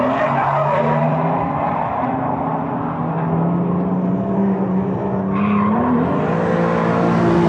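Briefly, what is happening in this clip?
Drift cars sliding through a corner, their engines revving up and down over and over while the tyres skid and squeal.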